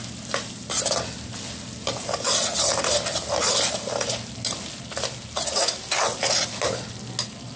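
A steel spoon stirring and scraping a coarse mix of roasted moong dal and crushed nuts around an iron kadhai, with hot ghee sizzling underneath. The scrapes come irregularly, about one or two a second.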